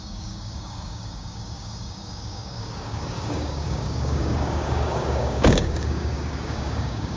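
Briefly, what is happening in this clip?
A 2008 Toyota RAV4 idling with a steady low hum.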